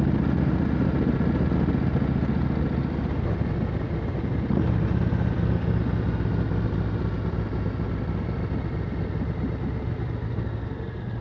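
Yamaha Road Star V-twin motorcycle engine running on the road, slowly getting quieter as the bike eases off. There is a single sharp click about four and a half seconds in.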